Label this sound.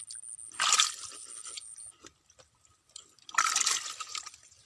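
water splashing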